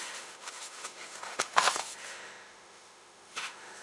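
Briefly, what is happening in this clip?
Hands handling a bicycle inner tube and tyre: short rustles and scrapes.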